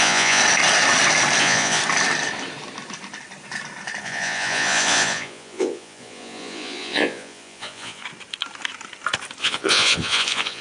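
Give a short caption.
Model railway goods train running past close by: the locomotive's small electric motor and gears whirring and the wagon wheels rattling and clicking on the track.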